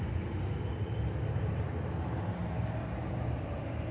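Steady street ambience with a low traffic rumble.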